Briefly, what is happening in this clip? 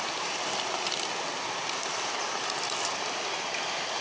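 Steady outdoor background hiss.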